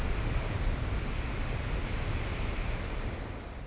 Chiayi Station, Taiwan High Speed Rail - On the platform
On the platform, Traveling by train, Train arrived, Zoom H4n+ Soundman OKM II
Taibao City, Chiayi County, Taiwan